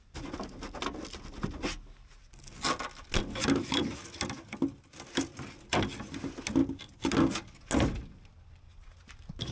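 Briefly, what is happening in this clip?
Metal knocks, clanks and rattles as a truck's windshield wiper linkage and cowl parts are worked loose and lifted off.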